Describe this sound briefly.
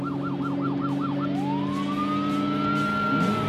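Police car siren.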